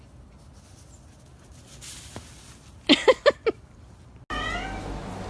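A small black-and-white puppy giving four quick, high yips in a row. Near the end the sound cuts suddenly to a louder steady background hum with a brief warbling call.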